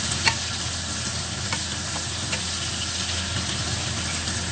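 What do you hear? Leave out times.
Pork pieces sizzling steadily in hot fat in a non-stick wok, with a few faint taps and scrapes of a bamboo spatula stirring them.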